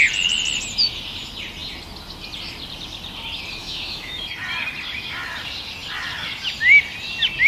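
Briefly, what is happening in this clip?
Forest birdsong.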